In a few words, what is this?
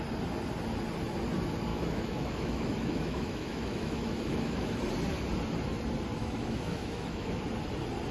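subway train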